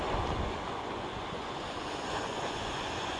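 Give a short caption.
Steady wash of surf on the shore, with wind buffeting the microphone in low rumbling gusts a few times.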